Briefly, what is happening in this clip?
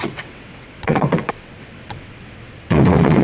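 Fists pounding on a wooden cabin door: a few light knocks.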